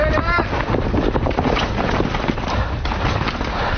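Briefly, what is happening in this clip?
Downhill mountain bike clattering and rattling over rocks and roots at speed, a dense run of knocks and jolts over a steady low wind rumble on the helmet-mounted microphone. The rider breathes heavily throughout.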